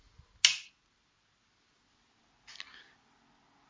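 A single sharp click of the cloud chamber's power switch being flipped on. A faint brief rustle follows about two seconds later.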